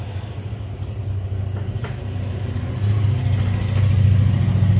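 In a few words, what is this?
rumble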